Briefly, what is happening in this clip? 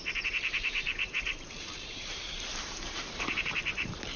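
Wild animal calls.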